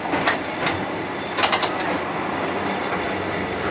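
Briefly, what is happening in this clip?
Rotterdam museum tram 522 running on street track, heard from inside: a steady rumble of wheels on rail, broken by several sharp clicks and knocks.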